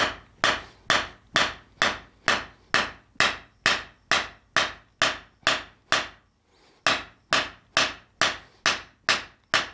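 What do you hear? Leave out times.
Blacksmith's hand hammer striking a red-hot steel bar on the anvil.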